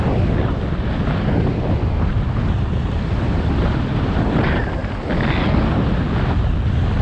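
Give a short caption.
Wind buffeting a GoPro's microphone while skiing at about 30 mph, a steady loud rumble, with the scrape and hiss of skis on groomed snow coming and going over it.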